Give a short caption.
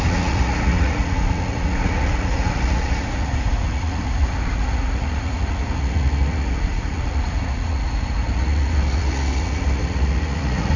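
Kawasaki ZX-10R sport bike's inline-four engine running while riding, its pitch rising and falling gently with the throttle, under a heavy low rush of wind on the helmet microphone.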